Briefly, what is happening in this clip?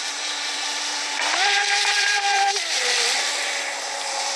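Brushless electric RC speedboat running flat out across the water, its motor giving a steady whine over a hiss.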